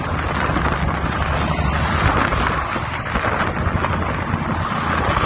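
Steady wind rushing over the microphone of a camera in a car driving at speed, mixed with tyre and road noise.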